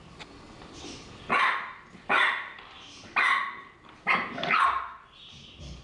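A French bulldog barking, excited by a new ball: five sharp barks spread over about three seconds, the last two close together.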